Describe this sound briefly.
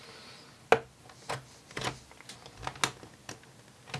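Plastic snap clips of an ASUS Vivobook A513EA's bottom cover clicking loose as a plastic pry tool is worked along the edge of the base: a series of irregular sharp clicks.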